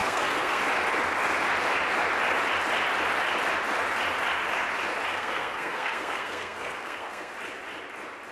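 Audience applauding. It starts suddenly, holds steady for about six seconds, then slowly dies away.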